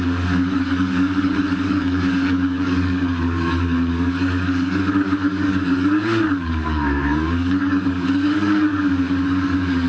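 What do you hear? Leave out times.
Large hexacopter's six electric motors and propellers, driven by Castle Creations Phoenix Edge 100 ESCs, running with a steady buzz in hover.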